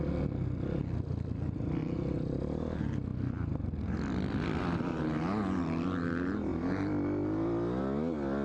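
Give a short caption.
Honda CRF230F's air-cooled single-cylinder four-stroke engine ridden hard on a dirt track, its pitch climbing and falling over and over through throttle and gear changes. Heard from a helmet-mounted camera, with wind noise over the engine.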